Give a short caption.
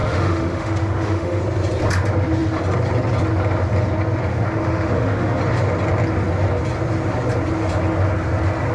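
Ghost train ride car rolling along its track: a steady rumble with clicks and rattles from the wheels, and a steady hum that comes and goes.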